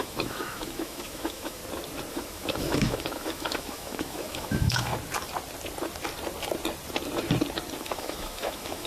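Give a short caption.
Close-miked eating sounds of semolina fufu dipped in okra soup and eaten by hand: soft chewing, wet mouth sounds and scattered sharp lip smacks.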